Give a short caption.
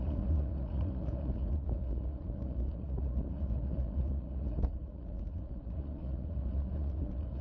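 Steady low wind rumble on a bicycle camera's microphone while riding, with road and tyre noise underneath.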